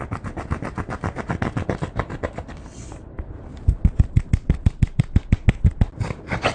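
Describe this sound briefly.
Pressed eyeshadow being crushed and scraped out of a plastic palette with a plastic stick: repeated dry scratching and crumbling strokes.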